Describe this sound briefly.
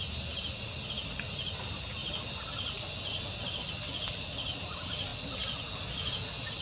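A chorus of night crickets chirping in a high, steady, rapidly pulsing trill at two pitches.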